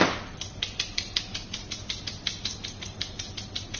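Wire-mesh sieve being shaken over a mixing bowl to sift flour: one loud knock as it starts, then a steady rapid ticking of the sieve at about six taps a second.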